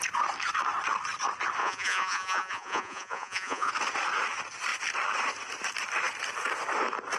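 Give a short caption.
Close-miked chewing of big chunks of refrozen ice: a dense, unbroken run of sharp crunches and crackles as the ice breaks between the teeth.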